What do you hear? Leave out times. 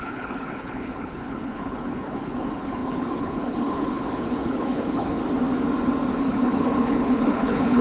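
Container freight train hauled by two electric locomotives approaching and passing: the rumble of motors and wheels on rail grows steadily louder.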